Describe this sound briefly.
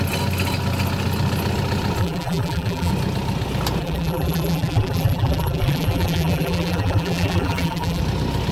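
Long-tail boat engine driving a long-shaft propeller, running steadily at speed with the rush of its wake.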